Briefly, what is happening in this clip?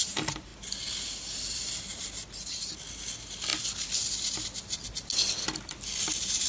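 A snap-off utility knife blade cutting and scraping into a block of dry soap: repeated crunchy shaving strokes as flakes and chunks crack and break away, with two sharp cracks standing out.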